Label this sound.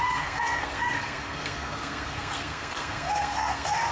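animal call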